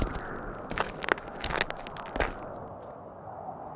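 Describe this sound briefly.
Footsteps on a dirt road.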